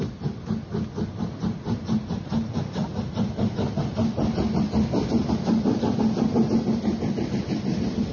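Narrow-gauge steam locomotive and its coaches passing close by over a level crossing, with a rapid, regular beat and a steady hum. Both grow louder about halfway through as the engine goes by.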